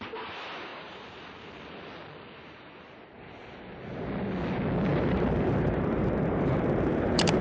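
Rocket launch: a sudden loud hiss about a third of half a second in, swelling about three and a half seconds in into a much louder, deep, steady rumble as the engines ignite and the rocket lifts off.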